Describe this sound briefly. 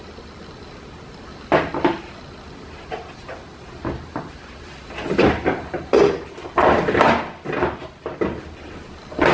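Hard plastic parts of a Fisher-Price Sit, Stride & Ride Lion walker knocking and clicking together as the blue seat is pushed down onto the yellow body.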